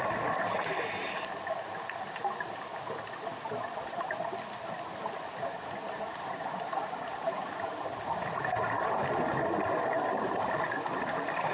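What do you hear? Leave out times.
Scuba diver breathing through a regulator underwater.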